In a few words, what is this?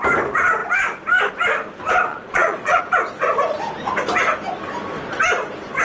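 yelps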